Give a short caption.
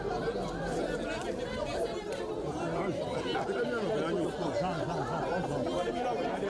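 Crowd chatter: many people talking at once in overlapping conversations, with no single voice standing out.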